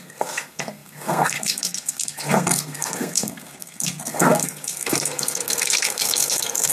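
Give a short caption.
Thin stream from a bathroom sink tap running into the basin, broken into irregular splashes as a cat paws at the flow.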